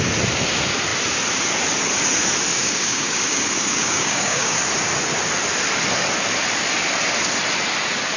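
Ocean surf breaking and washing up a sandy beach: a steady rushing hiss.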